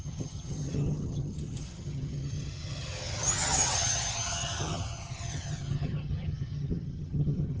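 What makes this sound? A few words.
model jet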